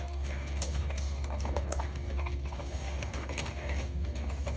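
A large dog, a Cane Corso, eating dry kibble from a stainless steel bowl: rapid, irregular crunching and clicking as it chews. A steady low hum runs underneath.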